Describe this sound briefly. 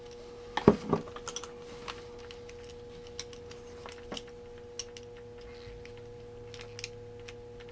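A steady hum made of several pitches runs throughout.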